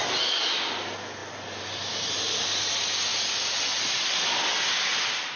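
Pinchbeck beam pumping engine running: a steady machinery hum under a long hiss that swells about two seconds in and dies away near the end.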